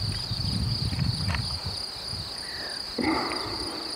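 Steady high-pitched insect chirring with an even pulse, over a low rumble during the first half. A brief faint voice comes in about three seconds in.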